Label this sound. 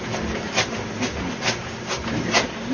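footsteps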